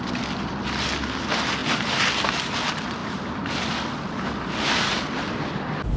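Footsteps walking at an uneven pace, each step a short rustle. About five and a half seconds in, wind on the microphone sets in with a low rumble.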